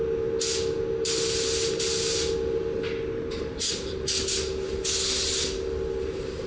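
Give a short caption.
Paint spray gun spraying clear coat.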